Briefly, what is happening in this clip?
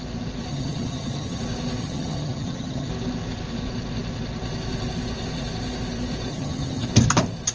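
Metal lathe running steadily, with sharp metallic clicks and clanks from tooling being handled against the tailstock and the work.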